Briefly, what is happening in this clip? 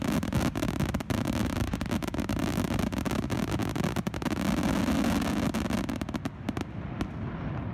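Dense, continuous barrage of aerial firework shells bursting with rapid crackling, packed with overlapping bangs.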